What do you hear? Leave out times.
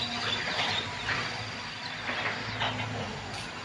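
A low engine hum, swelling and fading unevenly, with short rustling or brushing noises over it several times.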